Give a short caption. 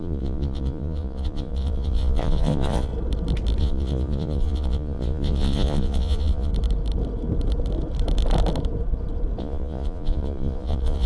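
Riding noise of a bicycle picked up by a handlebar-mounted action camera.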